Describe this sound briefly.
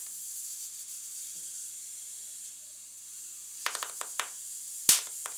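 High-voltage sparks from a TV flyback transformer with tripler, at about 20 kV, arcing across a pencil-graphite patch on paper. Irregular sharp snaps and crackles come singly and in quick clusters over a steady high whine.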